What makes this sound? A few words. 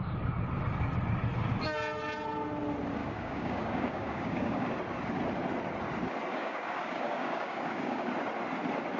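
passenger train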